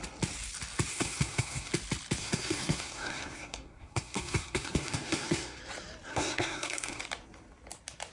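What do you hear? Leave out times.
Square crystal diamond-painting drills clicking and rattling against a plastic sorting tray as it is handled and tipped.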